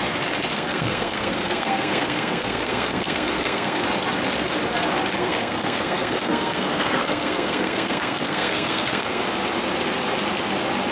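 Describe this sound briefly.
Steady sizzling and crackling of batter cooking in hot bungeoppang (fish-shaped bread) molds, with a few light knocks.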